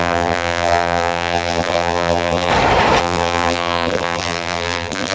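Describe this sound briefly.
Skateboard wheels rolling on pavement, with sharp knocks of the board against the ground several times.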